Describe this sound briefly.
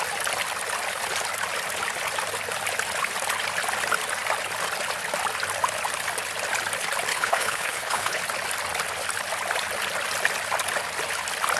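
Steady running water, trickling and splashing, with a constant level throughout.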